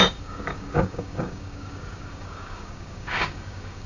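Glass jam jars clinking as they are handled and matched to lids: one sharp clink with a ringing tail just after the start, a few lighter knocks about a second in, and a brief scuffing sound near the end.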